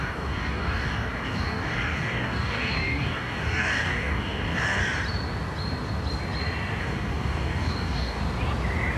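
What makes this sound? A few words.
bird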